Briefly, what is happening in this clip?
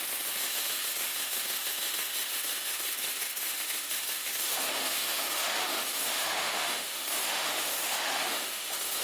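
Miniature Cison FG-9VT 9cc 45-degree V-twin four-stroke model engine running with a fast, rapid firing.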